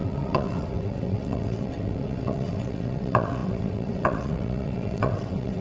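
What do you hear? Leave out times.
Kitchen knife slicing Vietnamese pork sausage (moo yor) on a wooden cutting board.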